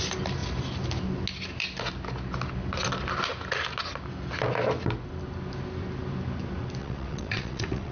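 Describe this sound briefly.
Close-up unboxing handling sounds: cardboard and paper packaging rustling and scraping, with scattered light taps and clicks as the phone, the paper insert and the charging cable are picked up and set down. A steady low hum sits underneath.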